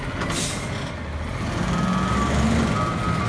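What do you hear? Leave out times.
Front-loader garbage truck with a Curotto-Can automated cart arm working a pickup: its diesel engine revs up to drive the hydraulic arm as it lifts and empties a trash cart, with sharp knocks and hisses in between.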